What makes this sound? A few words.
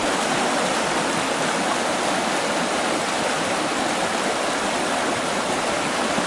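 stream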